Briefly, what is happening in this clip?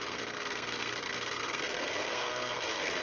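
Solid-state Tesla coil (CM300DU IGBT half-bridge) arcing from its breakout point with a loud pitched buzz, its pitch set by the interrupter frequency.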